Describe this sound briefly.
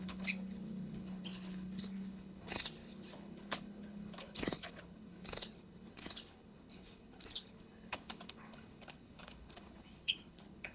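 A caged rambatan Doraemon calling in a series of short, sharp, high-pitched chips. They come in irregular clusters.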